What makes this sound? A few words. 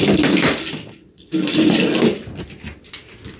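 treat ball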